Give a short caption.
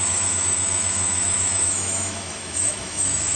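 Diesel engine of a Mitsubishi Fuso Canter dump truck running under load, low and pulsing, as the truck crawls through deep mud.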